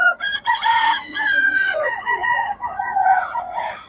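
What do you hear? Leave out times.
Several gamecocks crowing, long drawn-out crows overlapping one another.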